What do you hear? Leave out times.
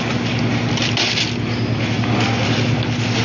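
Wire supermarket shopping cart rattling as it rolls over a tiled floor, with snack packets crackling and clattering as they are grabbed off the shelves.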